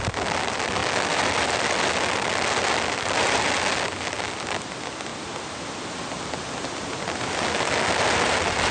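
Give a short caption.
Heavy, steady rain falling on a hut's corrugated iron roof and the surrounding bush, swelling and easing in waves.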